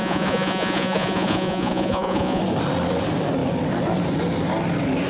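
Outboard motors on Thundercat inflatable racing boats running at racing speed, the engine note wavering and gliding in pitch.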